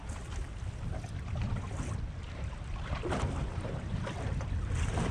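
Strong wind buffeting the microphone in a heavy low rumble, with choppy waves slapping and splashing against the hull of a small aluminium boat drifting with its engine off.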